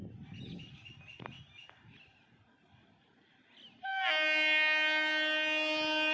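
An Indian Railways electric goods locomotive sounds its horn: one long steady blast about three and a half seconds in, opening with a brief lower note. Before it there is a low rumble and a few faint chirps, then a short lull.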